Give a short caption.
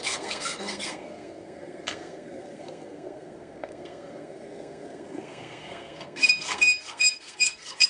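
Hand file stroking along the edges of a forged steel hinge strap in four bouts of quick, even strokes with pauses between. In the last bout the steel rings with a clear tone under the file.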